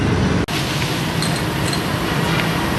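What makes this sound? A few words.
background noise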